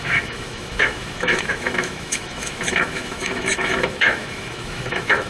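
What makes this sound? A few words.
fish handling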